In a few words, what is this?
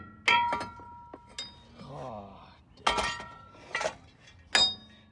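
brake drum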